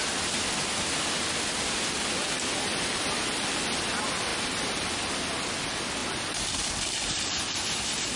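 Steady rushing of a river, an even hiss that fades slightly; about two-thirds of the way through comes a short spell of rapid crackling clicks.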